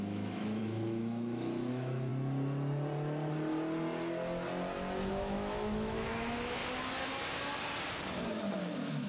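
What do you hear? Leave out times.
Turbocharged Nissan Sunny's engine being run hard on a chassis dyno.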